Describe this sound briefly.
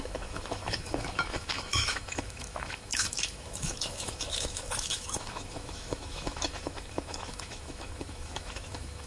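Eating sounds: chewing and slurping noodles and broth from a bowl of spicy bakso meatball soup, with sharp clinks of a metal spoon and fork against the bowl.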